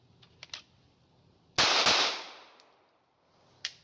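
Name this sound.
pistol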